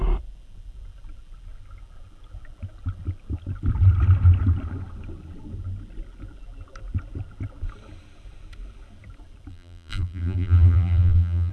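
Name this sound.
underwater noise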